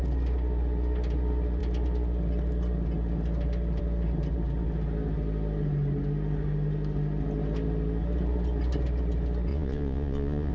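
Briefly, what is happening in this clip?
Vehicle engine running at low speed over a rough, rocky track, its pitch shifting a few times, over a steady low rumble.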